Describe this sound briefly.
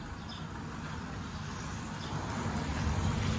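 A motor vehicle passing by, out of sight.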